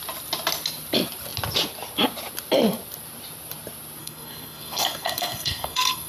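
Hand tools clinking and tapping against the steel rocker arms and valve adjusters of a Komatsu grader's six-cylinder diesel head while the valve clearance is set, in two short bursts of irregular clatter.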